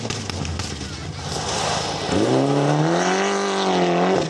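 Rally car sliding through a loose, dusty corner, tyres scrabbling and stones clattering, then its engine revs up hard about two seconds in as it accelerates away, with a brief break for a gear change near the end.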